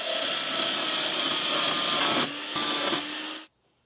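Vertical bandsaw cutting through a thin metal rod: a steady, gritty cutting noise that dips briefly about halfway through and stops suddenly shortly before the end.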